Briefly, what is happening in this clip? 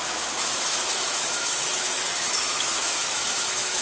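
Steady sizzling hiss of oxalic acid vaporizing in a battery-heated beekeeping sublimator, with a few faint ticks.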